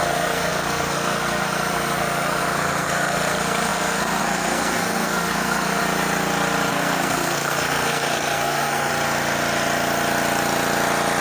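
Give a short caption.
Honda GCV190 single-cylinder engine of a Simpson 3000 psi gas pressure washer running steadily under load, over the hiss of high-pressure water spraying from a surface cleaner onto concrete.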